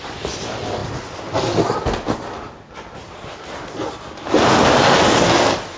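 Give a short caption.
Cardboard cartons and plastic packaging being handled.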